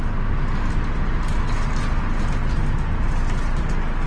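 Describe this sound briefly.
Steady engine and road rumble heard inside a London double-decker bus.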